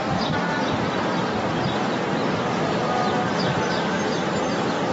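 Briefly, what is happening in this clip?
Steady outdoor background noise from a high balcony over a city beach.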